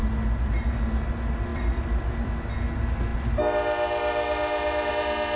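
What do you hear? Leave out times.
CSX diesel freight locomotive approaching, its engine rumble and the train's rolling noise growing louder, with two horn blasts.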